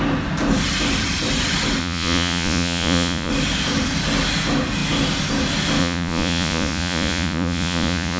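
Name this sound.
hiss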